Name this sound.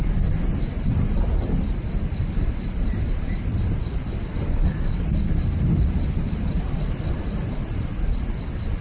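cricket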